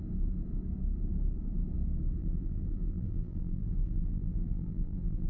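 Steady low rumble of the Gornergrat rack-railway train running along its track, heard from inside the carriage.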